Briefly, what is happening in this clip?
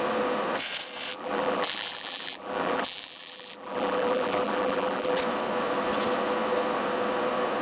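Angle grinder grinding steel with a steady whine.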